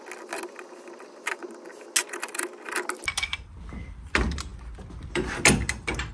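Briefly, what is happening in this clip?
Metal parts clicking, clinking and tapping by hand as a steel clamp holder is screwed onto a cordless beading machine and the machine is clamped to a scaffold tube.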